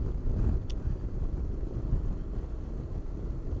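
Honda NC750X motorcycle cruising at steady speed: a steady low rumble of wind on the microphone and road noise, with one faint tick about a second in.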